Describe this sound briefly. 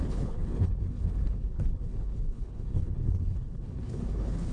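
Ford Focus 1.6-litre four-cylinder engine under hard acceleration, heard from inside the cabin, with road and tyre noise.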